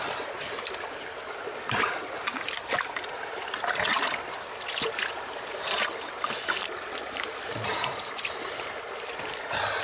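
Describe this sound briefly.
Bare hands scooping, slapping and smoothing wet mud in shallow muddy water.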